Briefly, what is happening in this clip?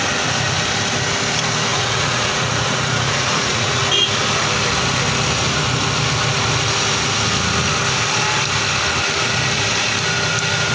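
Ford Ikon 1.3-litre petrol engine idling steadily, heard close up in the open engine bay.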